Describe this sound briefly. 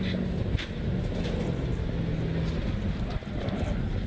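Subaru WRX STI's turbocharged flat-four engine heard from inside the cabin, running at full throttle at about 150 mph, with heavy road and wind noise.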